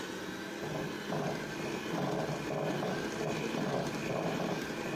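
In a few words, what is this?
hand mixer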